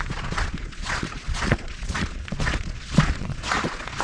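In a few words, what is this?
footsteps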